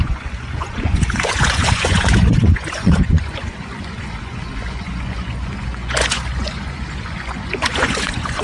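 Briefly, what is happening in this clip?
A pug wading in shallow water, its paws splashing and stirring the water in several irregular bursts.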